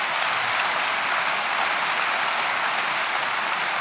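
Large audience applauding, a steady even clapping of many hands.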